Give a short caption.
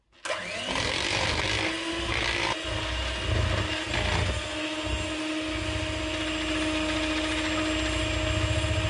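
Electric hand mixer on its stand beating flour into an egg, sugar and oil batter: it stops briefly.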